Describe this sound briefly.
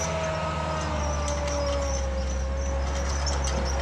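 Engine of an earth-moving machine running steadily under work, with a wavering whine above the low engine note.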